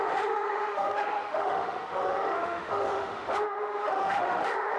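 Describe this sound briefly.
Many dogs barking and yipping together almost without pause.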